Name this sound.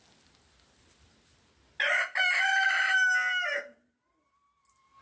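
rooster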